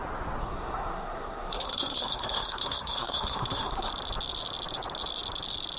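An insect buzzing at a high pitch in a dense, rapidly flickering drone. It starts suddenly about one and a half seconds in over a faint hiss.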